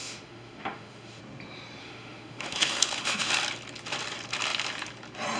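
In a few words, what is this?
plastic bag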